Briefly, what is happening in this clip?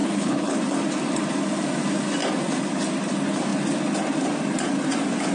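Metal spatula scraping and knocking irregularly against a kadai as it breaks frying eggs into small pieces, over the steady sizzle of the eggs in hot oil.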